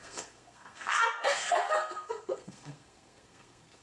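A person laughing: a burst of giggling about a second in that lasts nearly two seconds, after a few faint breathy chuckles.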